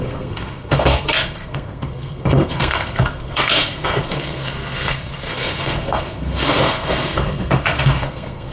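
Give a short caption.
Hands opening a cardboard box of trading-card packs and handling the packs, with crinkling pack wrappers and sharp clicks and taps as packs are set down on a glass counter.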